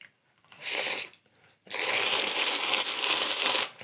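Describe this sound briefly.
A person slurping instant ramyeon noodles loudly, in long noisy pulls.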